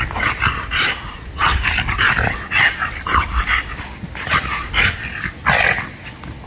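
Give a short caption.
A golden retriever and a French bulldog playing together: a busy, irregular run of short dog play noises, with louder peaks scattered throughout.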